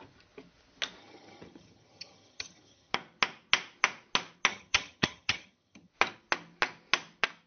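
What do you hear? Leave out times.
Yellow plastic-faced mallet tapping thin copper covers onto the steel jaws of a three-jaw lathe chuck, forming the copper around each jaw.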